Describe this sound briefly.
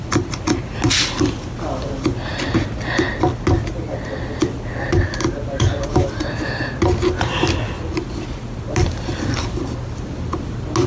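Fingernails picking, scratching and tapping at a plastic Mini Brands capsule ball: irregular light clicks and scrapes while trying to get the tight capsule open.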